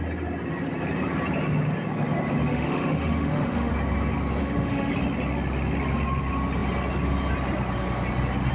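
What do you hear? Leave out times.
Kobelco 380XD crawler excavator's diesel engine running steadily under load as it digs and swings a full bucket. Its low note changes a couple of times as the load varies.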